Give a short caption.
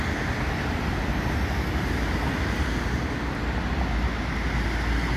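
Electric tram running past close by on its rails.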